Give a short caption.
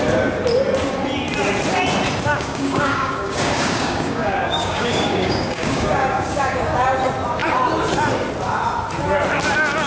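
Boxing gloves punching a double-end bag: a run of quick, irregular thuds as the bag is hit and rebounds, with people talking in the background.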